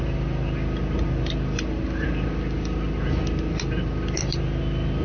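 Sharp plastic clicks as a Nokia 110 phone's housing is snapped together around its circuit board: a few light clicks, the loudest a little under four seconds in, then a quick pair just after. A faint steady hum runs underneath.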